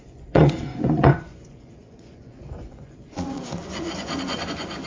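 Two loud, sudden scraping knocks a little over half a second apart, then softer rubbing and scraping as a thin wooden pick cuts through a cream-filled donut on a plate.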